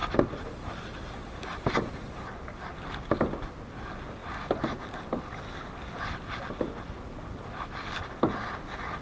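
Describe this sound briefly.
Kayak paddling.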